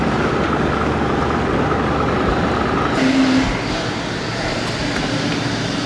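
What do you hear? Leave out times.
Steady engine noise over outdoor background.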